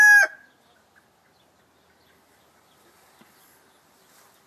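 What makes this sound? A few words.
rooster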